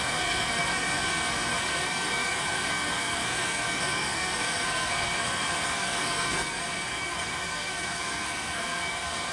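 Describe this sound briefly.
Steady rushing hum of a helicopter in flight, with several steady high whining tones.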